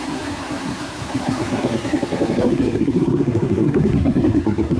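Rushing river noise, then a skateboard rolling along a wooden plank boardwalk, its wheels clattering rapidly over the plank joints and growing louder as it comes closer.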